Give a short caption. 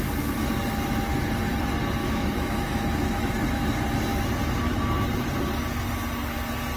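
Heavy debris grapple truck's engine running steadily, a continuous loud drone with several held tones.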